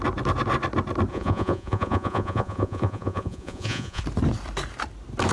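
Rapid scraping strokes of a £5 scratchcard's coating being scratched off, for about four seconds. After a quieter stretch there is a short louder swipe near the end.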